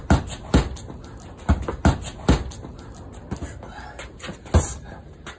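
Boxing-gloved punches landing on an Everlast heavy bag: about eight sharp thuds at uneven spacing, several in quick pairs like combinations.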